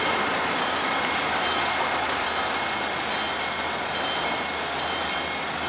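Level-crossing warning bell ringing in regular strikes, a little more than one a second, while the barriers close: the signal that a train is approaching.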